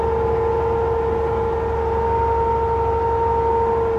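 Bedford Green Goddess fire engine running, loud and steady: a level whine over a low rumble, holding one pitch.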